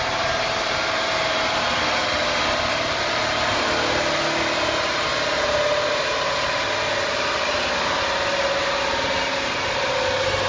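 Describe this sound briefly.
A Mk7 Golf GTI's drivetrain, tyres and rolling road dyno rollers spinning down in a coast-down after a power run, with negative power as the readout falls from about 5000 to 2700 rpm.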